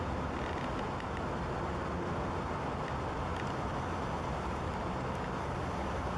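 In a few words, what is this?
ambient noise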